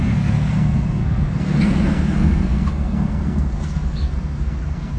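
Road traffic on a city street: a steady low engine rumble from vehicles passing close by, easing slightly near the end.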